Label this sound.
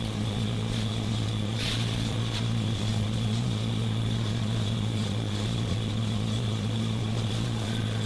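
background hum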